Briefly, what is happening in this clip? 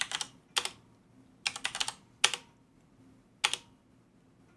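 Computer keyboard keystrokes.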